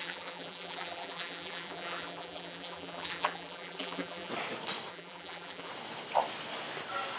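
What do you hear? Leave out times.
Miniature schnauzer playing with a flat plush giraffe toy on a tile floor: a run of irregular sharp clicks and light jingles.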